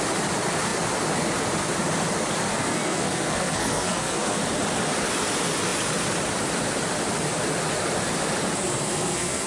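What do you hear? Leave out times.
Stream water rushing steadily through a narrow rocky channel.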